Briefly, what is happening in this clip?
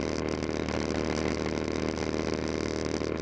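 Cabin noise of a Cessna 182RG in flight: its six-cylinder Lycoming engine and propeller making a steady, loud drone, heard from inside the cabin.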